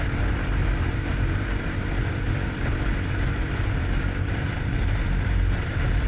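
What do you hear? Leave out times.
Single-cylinder engine of an RPS Hawk 250 dual-sport motorcycle accelerating through the gears.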